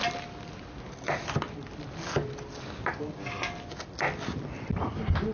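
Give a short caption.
Kitchen utensils and bowls knocking and clinking as cooking is done, a scatter of about five sharp knocks, a few with a brief ring.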